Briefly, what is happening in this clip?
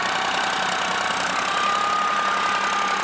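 Farm tractor's diesel engine running steadily while ploughing.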